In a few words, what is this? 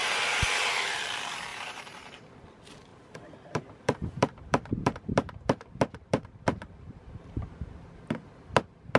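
hammer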